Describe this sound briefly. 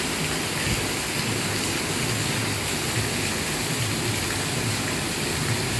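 Steady hissing background noise with an uneven low rumble underneath.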